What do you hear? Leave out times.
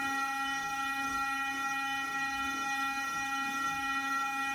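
A bare loudspeaker driver driven by a function generator, sounding one steady tone rich in overtones.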